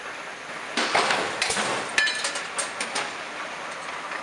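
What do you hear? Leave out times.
Bolt-making machinery in sequence.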